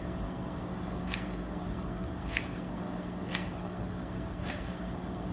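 Scissors snipping through fleece, four short, sharp cuts about a second apart, as the ends of a braided fleece tug toy are cut into tassels.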